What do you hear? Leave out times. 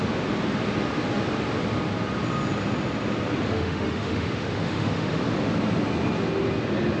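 Steady, even room noise of a large indoor hall, a low hum and hiss with no distinct event.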